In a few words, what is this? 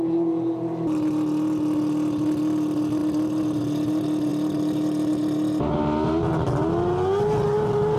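rotary engine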